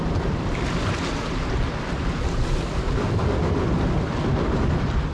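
Small waves breaking and washing over a pebble beach, with wind rumbling on the microphone.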